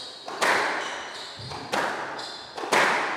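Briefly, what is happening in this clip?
Squash rally.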